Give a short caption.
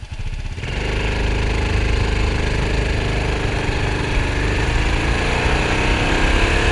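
Dual-sport motorcycle engine running under way, heard from the rider's seat with wind rushing over the microphone.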